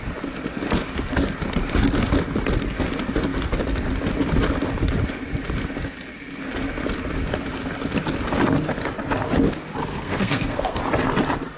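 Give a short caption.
Commencal Meta Trail 29 mountain bike descending a very rocky trail: tyres crunching over rocks and loose stones, with a constant rattle and frequent sharp knocks from the bike as it hits rocks and drops.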